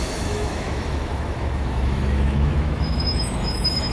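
Steady low rumble of city street traffic, with no distinct event standing out.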